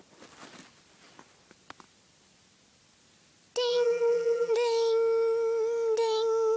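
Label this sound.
humming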